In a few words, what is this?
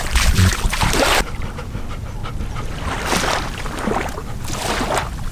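splashing footsteps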